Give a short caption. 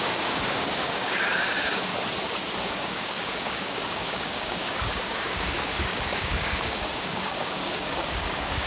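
Shallow, clear stream running and rippling over mossy rocks: a steady rush of water, with a few brief low bumps.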